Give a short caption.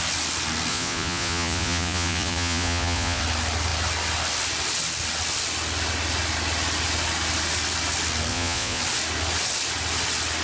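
Pressure washer running steadily, its machine humming under the hiss of the high-pressure water jet spraying onto concrete.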